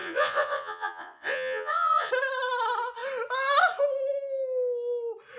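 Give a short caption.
A person laughing hard in a high voice.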